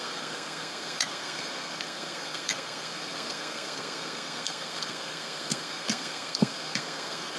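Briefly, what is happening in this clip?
Scattered light clicks and taps over a faint steady hiss.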